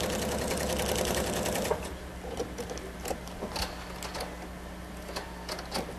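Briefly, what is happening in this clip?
Pfaff electric sewing machine stitching a seam through fabric on a paper foundation.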